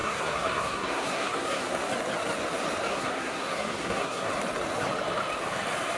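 JetCat SPM5 model gas turbine in an RC hydroplane running at high speed as the boat skims across the water, a steady high whine that wavers slightly in pitch over the rush of the hull and spray.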